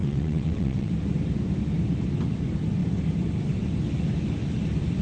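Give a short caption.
Loud, steady low drone inside a jet airliner's cabin in flight: the engines and the air rushing past the fuselage.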